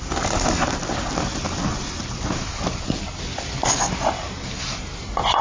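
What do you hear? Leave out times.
Flour poured from a glass measuring jug into a glass mixing bowl of mashed potato, a soft rustling hiss, with a few sharp taps.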